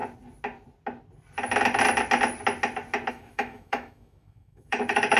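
Tesla electric motor cogging on the bench: a harsh, juddering buzz-rattle that comes in three bursts with short pauses between. It is the sign of a mismatch between what the inverter sends out and what the motor does, which turned out to be a phase wire between motor and inverter connected the wrong way round.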